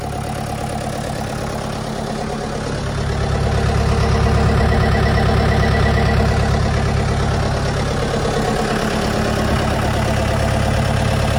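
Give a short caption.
Harlan HTSX50 tow tractor's Deutz F4M2011 four-cylinder diesel idling steadily.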